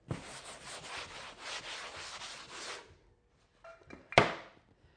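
Hand-sanding a thin coat of plaster on a wall: a rhythmic scrubbing rasp of about three strokes a second that stops about three seconds in. Then two sharp knocks, the second the loudest.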